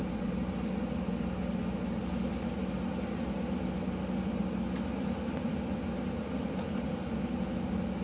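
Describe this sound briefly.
JCB 3DX backhoe loader's diesel engine running steadily while its backhoe arm digs a trench.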